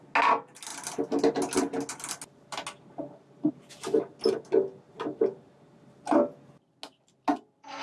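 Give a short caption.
Small steel parts and tools clinking and clattering as a workpiece is set and clamped in a machine vise, with two sharp metal knocks.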